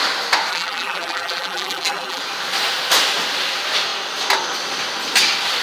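Box conveyor line running with a steady mechanical hiss, and cardboard boxes knocking against each other and the metal rails and rollers in sharp, irregular knocks, about one a second.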